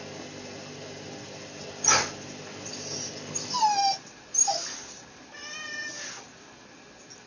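A pet in a small tiled bathroom giving several short, high, wavering whines and squeaks in the second half. Under the first half runs a steady low hum that stops about halfway through, with a single click about two seconds in.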